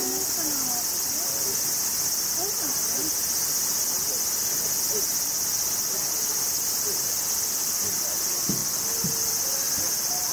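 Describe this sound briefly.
Steady, unbroken, high-pitched chorus of summer cicadas, with faint distant human voices underneath.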